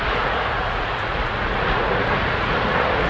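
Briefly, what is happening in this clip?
Boeing 777-300 airliner's twin jet engines at takeoff thrust as it rolls past on the takeoff run.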